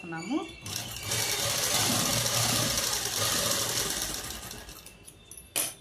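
Ruby sewing machine running steadily as it stitches a dress panel, starting about half a second in and winding down near the end.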